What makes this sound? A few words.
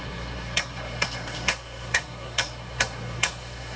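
engine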